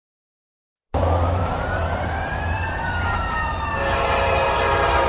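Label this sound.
siren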